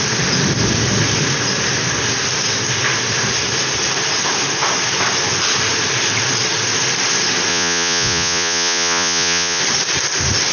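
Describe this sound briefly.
Heavy rain falling on paved ground: a steady, dense hiss of drops splashing on the hard surface.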